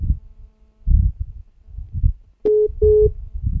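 A phone call over the studio line with muffled low thumps and rumbles, then two short beeps of a steady telephone tone as the call drops.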